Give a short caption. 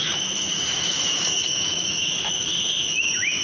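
Steady high-pitched drone of forest insects.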